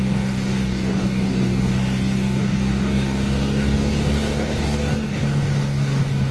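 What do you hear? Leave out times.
Motorcycle engine running under way at about 3,000 to 5,000 rpm, its pitch rising and falling with the throttle and stepping abruptly several times, with wind noise rushing over it.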